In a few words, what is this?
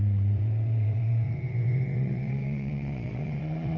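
outboard motor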